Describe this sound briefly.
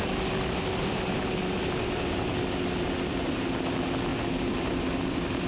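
Sport motorcycle engine running at a steady cruise, with a heavy rush of wind and road noise.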